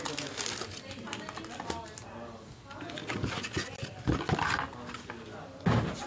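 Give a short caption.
Foil trading-card pack wrappers crinkling and tearing as packs are opened, with scattered faint rustles and light taps as the packs and cards are handled.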